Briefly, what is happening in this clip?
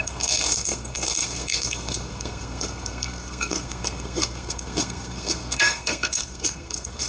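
Metal spoon clinking and scraping against a ceramic plate as fried rice is scooped up, in many short irregular strikes, with close-up chewing in between.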